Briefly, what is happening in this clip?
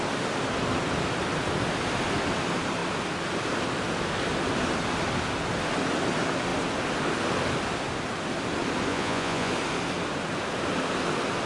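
Steady rushing noise of sea water, even and unbroken.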